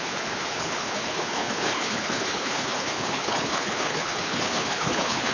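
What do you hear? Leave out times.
Heavy rain falling in a strong wind, a loud, steady hiss.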